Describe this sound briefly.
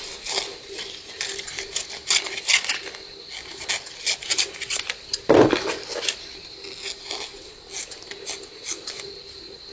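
Kitchen scissors snipping through banana leaf, trimming it around soft sticky-rice cakes: many short, quick snips with leaf rustling between them.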